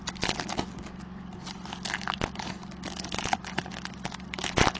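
Foil wrapper of a baseball card pack crinkling and crackling in the hands as it is torn open: a run of irregular crackles and rustles.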